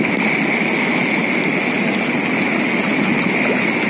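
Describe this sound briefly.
Muddy floodwater rushing along a stone-lined river channel: a steady noisy wash.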